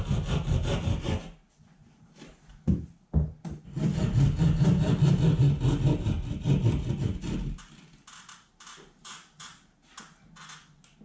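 Hand drywall jab saw cutting an opening in a drywall ceiling for a power and HDMI pass-through, in rapid back-and-forth strokes. There is a burst of about two seconds, a couple of sharp knocks, then a longer burst of about four seconds, then slower, lighter strokes near the end.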